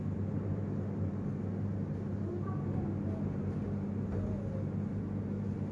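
A steady low machine hum with a rushing noise over it.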